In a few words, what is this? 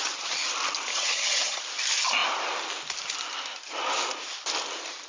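footsteps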